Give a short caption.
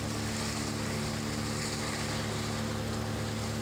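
A ship's diesel engine running steadily across the water: a low, even hum with several overtones, under a wash of wind and waves.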